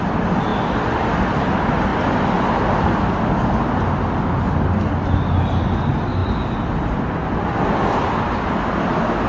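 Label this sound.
traffic noise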